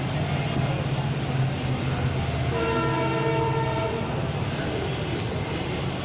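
A horn sounds once for about a second and a half, about two and a half seconds in, over a steady low engine rumble.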